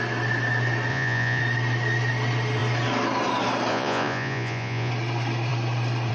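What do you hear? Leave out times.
Horizontal metal-cutting bandsaw running with its blade cutting through steel at a 45-degree angle.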